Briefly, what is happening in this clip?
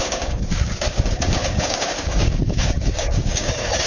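Wind buffeting an outdoor microphone.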